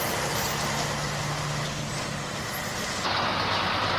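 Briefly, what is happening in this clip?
Heavy six-wheel military trucks driving past one after another, the engine and tyre noise swelling and fading with each pass.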